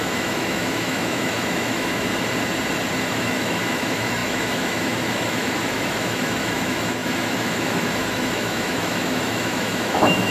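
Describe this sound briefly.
Steady hum of a CNC wire-cutting (wire EDM) machine and shop machinery running, several steady tones over an even noise.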